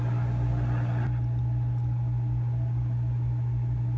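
Hot air rework station blowing on a circuit board to heat a chip for desoldering: a steady low hum with a rush of air over it, the airy hiss thinning about a second in.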